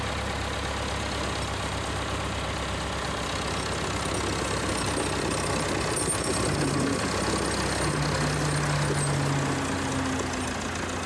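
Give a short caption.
The diesel engine of an old Volvo wheel loader running as the machine drives along a snowy road and turns.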